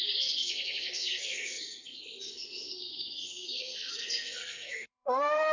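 A chorus of blue tit nestlings begging with fast, shrill chirps that pile over one another. The calling cuts off suddenly near the end.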